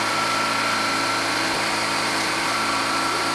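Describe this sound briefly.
Sock-factory machines running with a steady electric hum and a high whine. The mix of tones shifts abruptly a few times.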